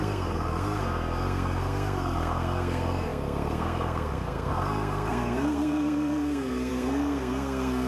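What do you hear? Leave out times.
Jawa 42 2.1's single-cylinder engine pulling in first gear over a rough off-road track, its revs rising and falling over and over with the throttle.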